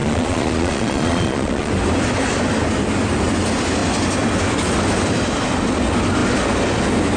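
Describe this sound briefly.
A train rolling steadily past at close range, its wheels clattering over the rails without a break.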